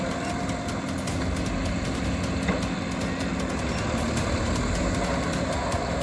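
John Deere 5305 tractor's three-cylinder diesel engine running steadily under load as it drives a rotavator through wet paddy mud. The sound is a continuous low engine drone, with the tiller churning mud and water underneath.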